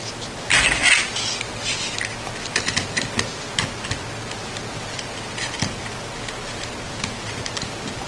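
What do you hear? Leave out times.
Small metal clicks and taps from stainless steel wire and a screwdriver being handled on a metal wire-bending jig, as the wire is seated and the jig's clamp screw is turned.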